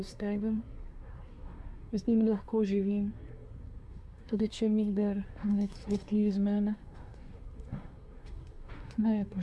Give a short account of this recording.
reading poem Pošast ali Metulj? (Mostru o pavea?), Pier Paolo Pasolini